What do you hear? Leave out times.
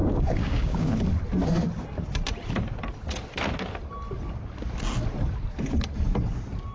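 Water splashing and rushing against a small sailing dinghy's hull, with wind on the microphone and scattered knocks.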